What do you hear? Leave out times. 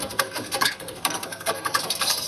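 Gond (edible gum) cutting machine running, its blades chopping lumps of gum fed through the hopper with a loud, rapid, dense clatter.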